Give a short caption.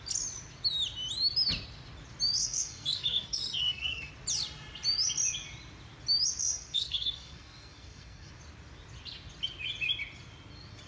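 Oriental magpie-robin singing in runs of quick, varied whistled phrases, many sliding down in pitch.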